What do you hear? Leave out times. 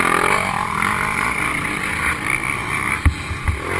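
Dirt bike engines running and revving up and down.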